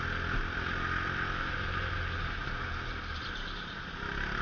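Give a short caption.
Petrol go-kart engine running continuously while racing round a track, heard close up from on board, its note rising and dipping slightly through the laps.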